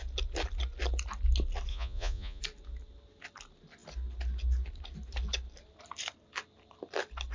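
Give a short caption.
Close-miked eating of snails in their shells.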